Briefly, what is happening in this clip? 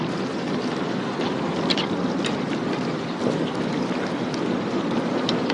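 Eggs frying in a large wok of hot oil: a steady sizzle, with scattered sharp clinks of a metal spatula.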